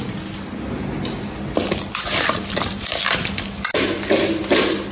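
A gas stove knob clicks as it is turned to light the burner under a pressure cooker. From about two seconds in come a run of short, irregular crunches and clicks.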